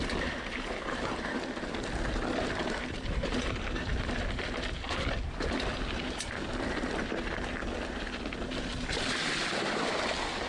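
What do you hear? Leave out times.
Mountain bike rolling along a gravelly dirt trail: tyre noise on dirt and stones, with scattered clicks and rattles from the bike.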